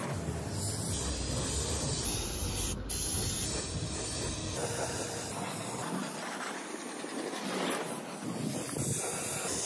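Steady hiss of compressed air through a gravity-feed paint spray gun spraying paint onto a truck cab's panels. A low rumble runs under it for the first half and again for a few seconds after the middle.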